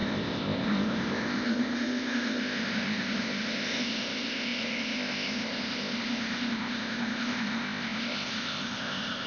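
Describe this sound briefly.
Turbocharged diesel engine of a Pro Stock pulling tractor at full throttle, dragging the weight-transfer sled.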